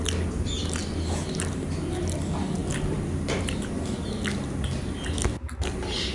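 Close-miked chewing and biting of crunchy sev, with many short sharp crunches and mouth clicks. The sound cuts out briefly about five and a half seconds in.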